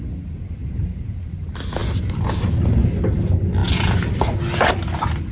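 Paper rustling as a picture book is handled and a page is turned, with one sharp snap of paper near the end.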